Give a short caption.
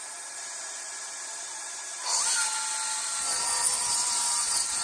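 Table saw running with a steady whine, and the rough hiss of the blade cutting through wood as boards are pushed through on a crosscut sled.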